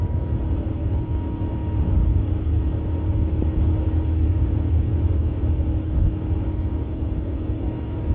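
Steady cabin drone of a four-engine Airbus A380 climbing out after takeoff: engine and airflow noise heavy in deep rumble, with a faint steady hum tone over it.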